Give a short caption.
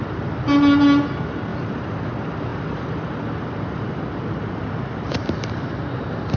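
Roll-off garbage truck's diesel engine running as it pulls out of the yard.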